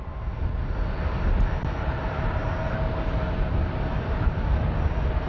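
Jet airliner engines running: a low rumble with a steady tone above it, growing a little louder about a second in.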